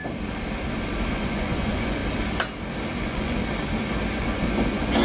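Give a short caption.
Isle of Man Steam Railway No. 4, a narrow-gauge Beyer Peacock 2-4-0 tank engine, standing with a steady hiss of steam.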